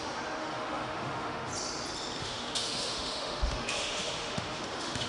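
Basketball game sounds in a large gym: a ball bouncing and sneakers squeaking on a hardwood court over a steady hall murmur. A heavy thump about three seconds in.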